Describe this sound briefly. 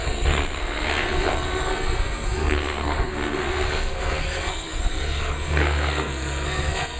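Compass 6HV electric radio-controlled helicopter in flight, its rotor and motor sound rising and falling as it manoeuvres.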